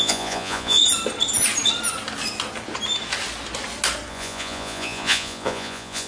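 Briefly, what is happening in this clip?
Hand-tool work on the hoses and fittings of a diesel car engine with the engine off.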